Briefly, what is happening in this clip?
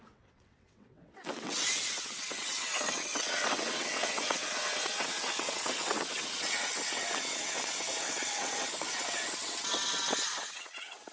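Corded jigsaw cutting along a curved outline in a thick wooden board.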